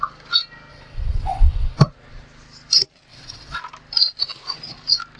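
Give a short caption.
Electric cement mixer running, its drum tumbling a dry sand-and-cement mix, with gravel rattling and knocking against the drum. A shovel pushed into the drum knocks and scrapes against it.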